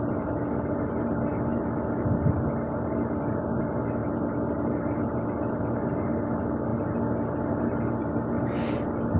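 Steady low background hum with a faint hiss, the room tone of the recording, with a short soft hiss about eight and a half seconds in.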